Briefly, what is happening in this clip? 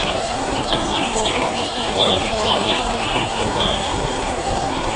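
Steady rush of wind and road noise while travelling along a country road, with birds chirping throughout.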